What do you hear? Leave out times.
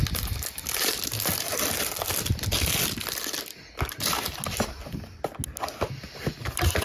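Cardboard trading-card box being slit open and handled, with scraping, rubbing and light thuds.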